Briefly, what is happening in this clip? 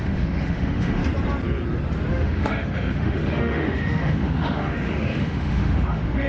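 A train running at a station platform: a loud, steady low rumble, with faint voices over it.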